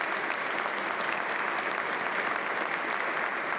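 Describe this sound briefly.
Audience applauding steadily, a dense sound of many hands clapping.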